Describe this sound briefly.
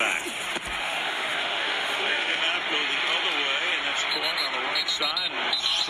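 Football TV broadcast audio.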